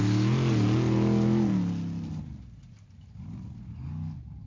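Formula Offroad car's engine revving hard as the car slides and spins on loose gravel, its pitch wavering up and down. About two seconds in, the revs fall and the sound drops away, with fainter, uneven revving after that as the car pulls off down the track.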